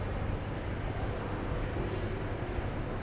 cologne, mediapark, cinedom, foyer - cinedom, move up
move from ground level to 3rd floor by elevators and escalators.
(binaural, use headphones!)
10 October 2010, 18:00